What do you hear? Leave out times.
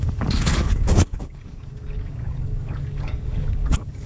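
Wind buffeting the microphone and water slapping and splashing against the hull of a small dinghy under way.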